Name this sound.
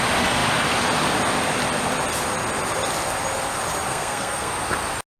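traffic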